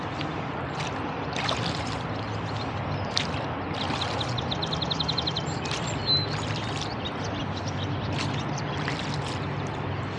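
Oars of a rowboat dipping and pulling through river water, with repeated splashes and water trickling and dripping off the blades. A low steady hum runs underneath, and there is one sharp knock about halfway through.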